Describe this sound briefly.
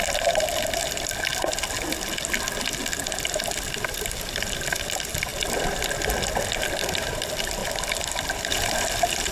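Underwater ambience on a shallow reef: a steady wash of water, swelling and easing, with scattered sharp clicks and crackles throughout.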